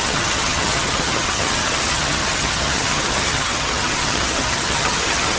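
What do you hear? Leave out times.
Waterfall rushing, a dense steady hiss of falling water.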